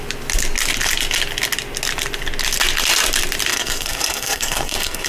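Wrapper of a Panini Prizm football trading-card pack crinkling and tearing as it is ripped open and handled, in irregular crackles with the loudest tearing about two and a half seconds in.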